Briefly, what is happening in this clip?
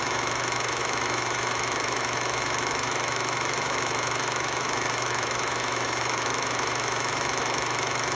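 Old film-reel noise: a steady hiss with a low hum and faint mechanical whir, as of a projector running.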